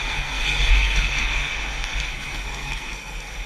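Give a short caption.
Enduro dirt bike being ridden along a dirt track, heard from a helmet-mounted camera: the engine running, with wind rumbling on the microphone.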